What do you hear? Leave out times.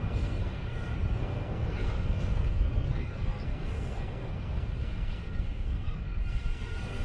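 A freight train rolling past close by: a low rumble all along.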